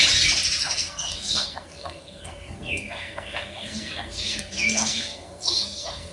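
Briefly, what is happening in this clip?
Chukar partridge chicks peeping: a steady run of short, high calls.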